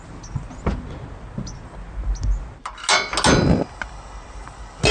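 Gas stove burner being lit: two sharp clicks about three seconds in, then a brief rush as the flame catches. A heavy thump follows near the end.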